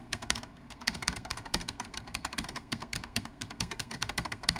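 Fast typing on a computer keyboard: an irregular stream of key clicks, several a second.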